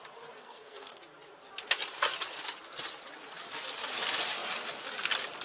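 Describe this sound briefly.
Sharp clicks and knocks from a tractor cab's door and fittings being handled as someone climbs out of the cab.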